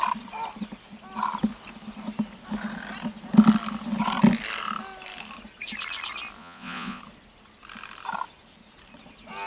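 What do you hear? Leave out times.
Croaking calls of many wading egrets and herons, short harsh calls overlapping and coming in irregular bursts.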